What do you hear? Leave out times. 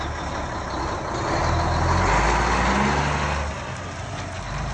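Heavy truck engines running.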